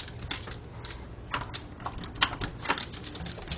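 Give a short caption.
Dogs' claws clicking and scrabbling on a floor and wooden deck boards as two dogs scramble out through a door.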